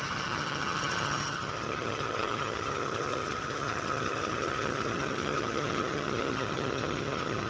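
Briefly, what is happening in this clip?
Engine-driven wheat thresher running steadily: a low engine rhythm under the whir of the threshing machine.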